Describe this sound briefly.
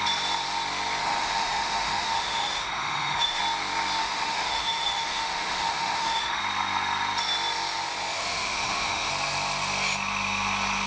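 Wire wheel on an electric bench motor spinning steadily while the rusty steel head of a pickaxe is pressed against it: a continuous motor hum under a harsh scratching hiss as the bristles strip the rust. The high scratching drops out briefly several times.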